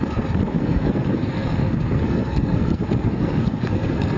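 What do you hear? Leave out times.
Loud, steady wind buffeting on a GoPro action camera's microphone while riding a road bicycle at speed: a continuous low rumble that flutters in strength.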